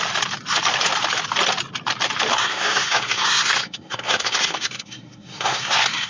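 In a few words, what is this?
paper bag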